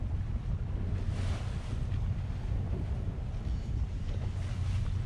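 Wind buffeting the microphone over water rushing and splashing along the hull of a boat under way, with a steady low rumble underneath. The spray noise swells about one and a half seconds in and again near the end.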